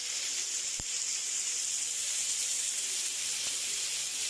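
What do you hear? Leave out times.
Marinated pork belly sizzling steadily on a hot electric grill plate.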